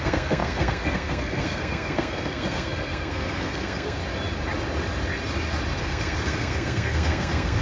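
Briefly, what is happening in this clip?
CN freight train's tank cars, covered hopper and boxcar rolling past on steel wheels: a steady rumble with repeated clacks from the wheels crossing rail joints.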